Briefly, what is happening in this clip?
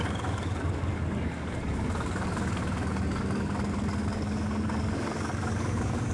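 Diesel train heard from an open carriage window while under way.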